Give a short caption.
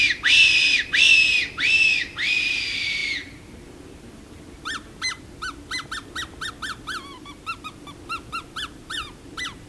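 Fox whistle blown as a predator call: six drawn-out squeals, each sliding down in pitch, imitating a rabbit in distress.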